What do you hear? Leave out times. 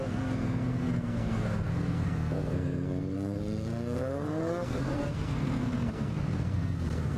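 Yamaha MT-03 motorcycle engine heard from the rider's seat, accelerating hard on the open road. It rises in pitch, drops back and climbs again several times as the rider opens the throttle, changes gear and eases off.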